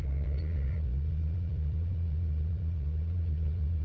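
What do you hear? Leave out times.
A Mercedes-Benz car's engine and road noise heard from inside the cabin while driving: a steady, even low drone.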